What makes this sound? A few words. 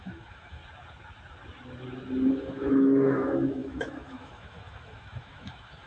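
vehicle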